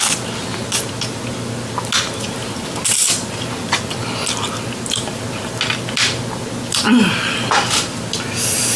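A person chewing a mouthful of spicy seafood boil close to the microphone, with wet mouth smacks and clicks roughly once a second.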